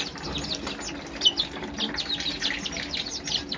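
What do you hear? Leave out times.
A brood of ducklings peeping constantly, many short falling peeps overlapping, while they crowd round to peck at food. A faint steady hum lies underneath.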